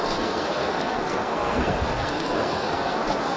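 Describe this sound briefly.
Steady rush of a fast-flowing river's current around a wading angler, with a few low wind buffets on the microphone.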